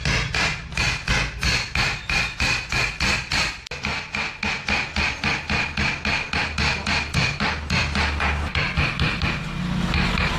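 Mallet striking a wood-carving chisel as it cuts into the wood, in a steady quick rhythm of about four taps a second, each tap with a short ringing note.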